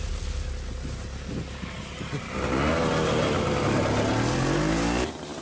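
Hero Honda motorcycle engine over a low rumble, then accelerating from about halfway through, its pitch climbing steadily before cutting off suddenly a little after four and a half seconds in; the engine note comes back near the end.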